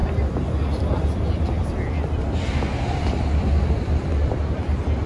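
Busy city street at night: a steady low rumble of traffic with snatches of passers-by talking, and a short hissing swell of a passing vehicle about halfway through.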